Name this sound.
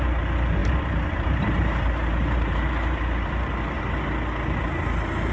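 backhoe engine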